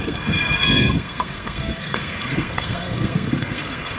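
Men's voices around the bulls, led by one short, high-pitched call about a second in, the loudest sound here. Faint scattered clicks and knocks follow.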